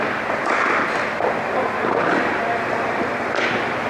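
Ball hockey play: sharp clacks of sticks and ball striking, four in all, spread through the stretch over steady background noise.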